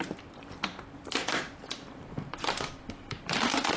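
Thin plastic water bottle crinkling and crackling as it is gripped, squeezed and tipped up to drink from. There are a few crackles at first, and the crackling turns denser and louder near the end.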